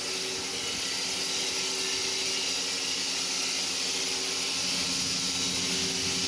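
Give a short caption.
Crane's diesel engine running steadily under load with a hum and a hiss on top.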